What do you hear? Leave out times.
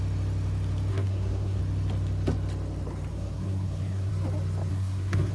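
Cold start of a Jeep Grand Cherokee SRT8's 6.1-litre HEMI V8 with a cold air intake.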